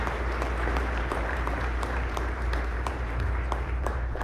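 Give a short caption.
Small seated audience applauding, a dense patter of many hands clapping.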